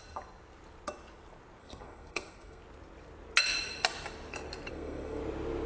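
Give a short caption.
Metal spoon clinking and scraping against a ceramic bowl while tossing pieces of marinated pork belly to coat them. About a dozen irregular sharp clinks, each with a brief ring.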